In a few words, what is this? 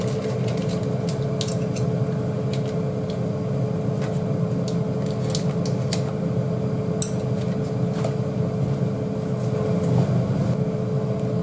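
kitchen fan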